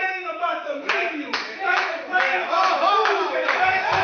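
Hand clapping in a steady rhythm, about three claps a second, starting about a second in, over a voice with a pitched, rising-and-falling delivery.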